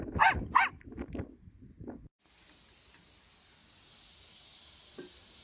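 A small dog barks twice in quick succession, about half a second apart, amid scuffling and snuffling around the lawn. After an abrupt cut, a steady hiss of a hot grill with a frozen burger patty on it runs through the rest.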